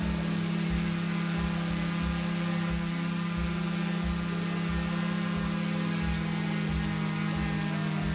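Multirotor drone's motors and propellers humming steadily over a loud propeller hiss, the pitch shifting slightly about six and a half seconds in. A low thump repeats about twice a second underneath.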